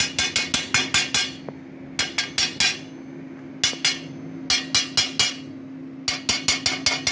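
Quick runs of sharp metal-on-metal taps as a hand tool chips dross off the edges of a plasma-cut steel plate. The runs come in clusters with short pauses between them. A steady low hum runs underneath.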